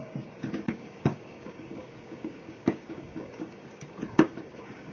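A flat screwdriver turning the terminal screw of a thermal overload relay to clamp a wire: faint, irregular clicks and ticks of metal and plastic, with a few sharper clicks spread through.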